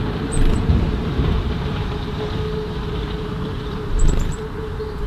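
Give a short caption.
Garden ambience: a steady low rumble of distant traffic with a faint steady hum, and short high chirps from small birds a few times.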